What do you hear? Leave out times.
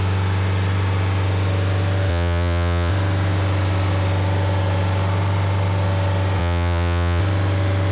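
Rayco Super RG50 stump grinder's engine running steadily.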